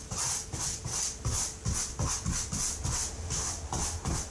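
A paintbrush scrubbing matte and gloss medium over tissue paper on a canvas, gluing the paper down, in quick strokes about three a second.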